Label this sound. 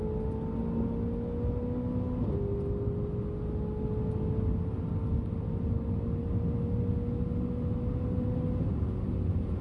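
car engine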